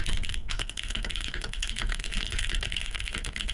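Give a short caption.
Continuous fast typing on a Geonworks F2-84 mechanical keyboard with lubed Durock Lilac tactile switches, a full aluminum plate and GMK Red Devils doubleshot ABS keycaps: a dense stream of keystroke clacks with a few brief pauses.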